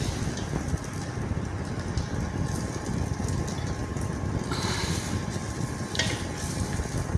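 Chips omelette cooking in a pan on a gas stove: a steady low rumble with a few faint ticks and a short burst of hiss about four and a half seconds in.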